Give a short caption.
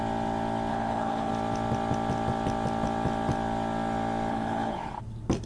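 Outdoor Master "Shark" 12-volt electric air pump running with a steady hum while a hand lightly taps the inflatable boat's tube.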